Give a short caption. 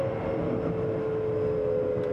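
Keio Series 8000 electric train's GTO-thyristor VVVF inverter whining in several tones that fall slowly in pitch as the train slows under electric braking, over steady wheel-and-rail rumble heard inside the car.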